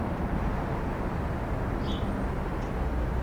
Poznan, Kraszewskiego, old zoo - magpie
a magpie sitting on a top of a wall and tapping its beak on a metal encasing on the top of the wall. Looked like it was trying to crack something on the hard surface. (roland r-07)
Poznań, Poland, 14 May